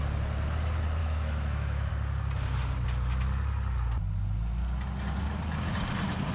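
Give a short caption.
2003 Dodge pickup's engine running under load as it pushes snow with a plow blade. Its note changes several times.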